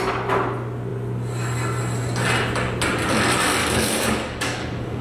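Halves of a broken garage door torsion spring sliding and scraping along the metal torsion tube, with a few sharp metallic knocks.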